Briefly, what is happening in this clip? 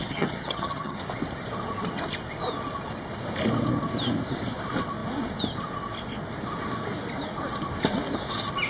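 Small birds calling: many short high chirps, some sliding down in pitch, with a few sharp clicks.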